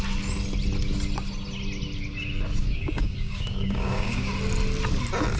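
Steady hum of a boat motor, which stops about four and a half seconds in, with birds chirping in the background.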